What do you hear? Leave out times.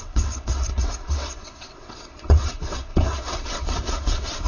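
Water-soluble pastel crayon scribbling over printed fabric on a tabletop.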